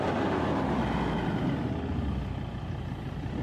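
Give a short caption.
A Ford Endeavour 3.2 SUV's five-cylinder diesel engine working as the vehicle drives through loose sand.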